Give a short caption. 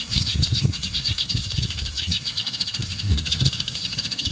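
Small birds chirping in a dense, fast, continuous chatter, with irregular low rumbles underneath.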